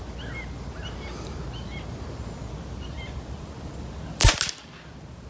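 .177 Benjamin Trail NP Mark II nitro-piston air pistol firing a single shot about four and a half seconds in: one sharp crack followed a split second later by a second, weaker one.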